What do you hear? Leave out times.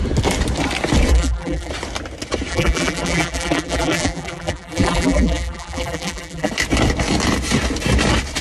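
A plastic mailer bag around a parcel crinkling and rustling as it is handled and opened, with scattered sharp clicks and knocks.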